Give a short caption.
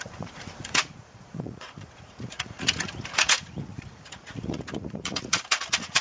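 Plastic and metal parts of an HP inkjet printer clicking, snapping and rattling as they are pried and worked loose by hand with a screwdriver: irregular sharp clicks.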